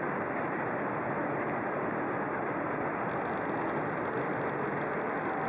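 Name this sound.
traffic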